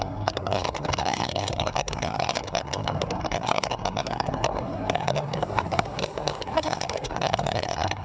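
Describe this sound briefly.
Wind rush and road noise on a camera mounted on a moving road bike, with frequent short knocks and rattles from the road surface.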